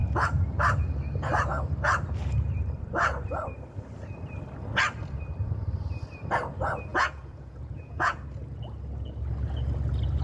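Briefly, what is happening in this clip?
A dog barking in scattered bouts of one to several short barks, with longer gaps as it goes on.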